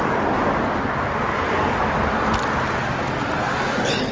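Steady outdoor street noise: a continuous traffic hiss and rumble with no distinct events.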